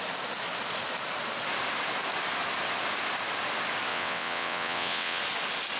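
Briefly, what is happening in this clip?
Steady rain falling, an even hiss of drops.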